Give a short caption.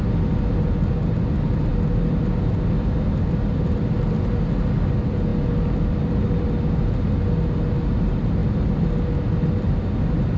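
Airbus A319 cabin noise heard at a window seat over the wing during the descent on approach: a steady rush of air and engine sound, low and heavy, with a constant hum running through it.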